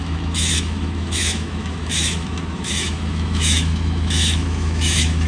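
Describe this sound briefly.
Amazone Profihopper ride-on mower-collector's diesel engine running steadily as the machine picks up leaves.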